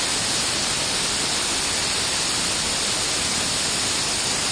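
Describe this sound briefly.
CNC lathe cutting grip rings and square grooves into a dart barrel: a loud, steady hiss of machining with the spindle running.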